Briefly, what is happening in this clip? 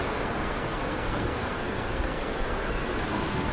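Small surf breaking and washing up a sandy beach.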